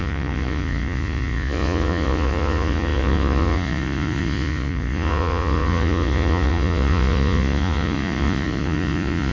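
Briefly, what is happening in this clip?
2020 Kawasaki KLX300R's single-cylinder four-stroke engine running hard, its pitch rising and falling over and over as the throttle is opened and closed.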